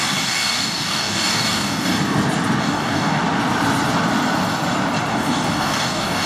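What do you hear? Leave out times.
Freight train's autorack and tank cars rolling past, their wheels squealing in several high steady tones over rumble and clatter, as though the brakes are on all along the train.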